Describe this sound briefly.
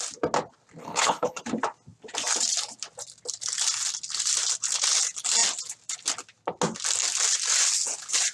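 Plastic wrapping being torn from a Bowman Chrome trading-card box and a foil card pack ripped open by hand, with irregular bursts of crinkling and tearing.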